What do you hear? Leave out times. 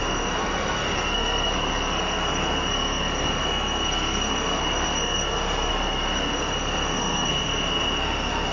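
Heavy diesel equipment running steadily: a constant engine noise with a steady high-pitched whine over it.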